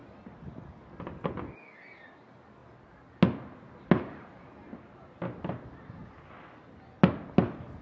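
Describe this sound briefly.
Aerial firework shells bursting: about a dozen sharp bangs at irregular intervals, some in quick pairs, each trailing off in a rolling echo.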